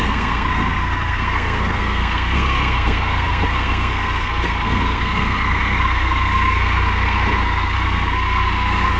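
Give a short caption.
Triumph Tiger 800's three-cylinder engine running steadily at low speed.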